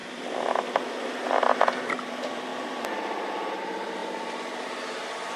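Sailboat's inboard auxiliary engine running under way, a steady drone heard from inside the cabin. A few knocks and bumps come at about a half and one and a half seconds in.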